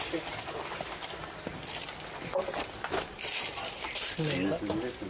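Plastic bags rustling and crinkling on a table, with a single sharp click about two and a half seconds in. Low voices murmur in the background.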